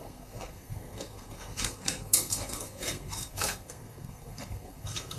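Hands sliding and adjusting a riflescope in its mounting rings on a PCP air rifle: a run of short scrapes and rubs from about one and a half seconds in, then a few more near the end.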